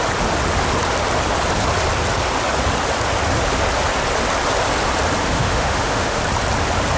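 Steady, even rush of water with no breaks or single events.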